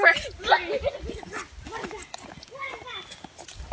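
Excited children's voices that fade after the first couple of seconds, with scattered short knocks and rustles of hurried steps on the leaf-covered trail.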